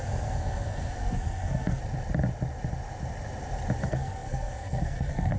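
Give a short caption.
Tornado-force wind roaring and buffeting the microphone with a heavy low rumble over a steady hiss.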